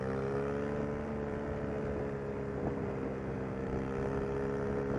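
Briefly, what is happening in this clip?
ATV engine running under way at a steady speed, heard from the rider's own quad.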